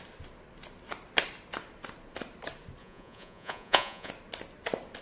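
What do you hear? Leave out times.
A deck of tarot cards being shuffled by hand: a quick run of soft card clicks.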